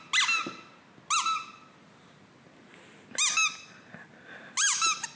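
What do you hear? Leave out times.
A dog's squeaky toy squeezed by hand again and again, giving short, high-pitched squeaks in irregular runs, with a couple of brief pauses.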